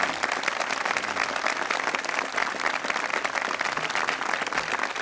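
Crowd applauding steadily: many people clapping at once, with some cheering.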